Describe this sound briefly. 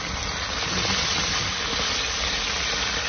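Salmon head pieces sizzling steadily as they fry in oil in a nonstick skillet, with a few sharp clicks of metal tongs against the pan as the fish is turned.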